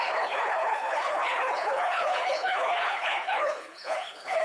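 A pack of hunting dogs barking and yelping all at once, many voices overlapping without a pause.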